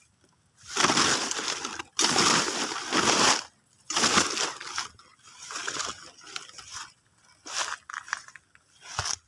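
Footsteps pushing through leafy undergrowth, with leaves and stems rustling and crunching in irregular bursts of a second or so.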